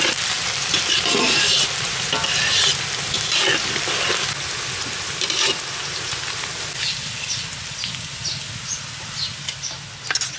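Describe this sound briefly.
Food frying in hot oil in a cooking pot and being stirred, with the scrape of the spatula against the pot.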